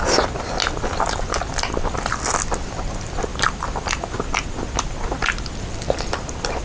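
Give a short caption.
A person chewing and biting food close to the microphone, with frequent crisp crunches and crackles.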